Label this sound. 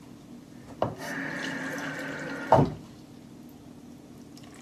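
water tap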